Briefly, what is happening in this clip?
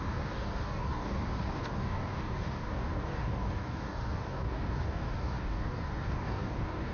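City street ambience: a steady low traffic rumble with a faint, steady high hum.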